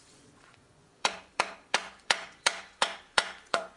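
Sharp hammer knocks on the top end of a wooden shovel handle, seating the handle into a steel shovel's socket. After a pause of about a second they come evenly, about three a second, eight in all, each with a short ring.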